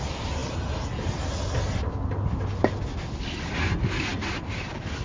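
Aerosol brake cleaner hissing as it is sprayed onto a brake rotor, cutting off about two seconds in. After that comes a rag rubbing and wiping over the rotor and caliper.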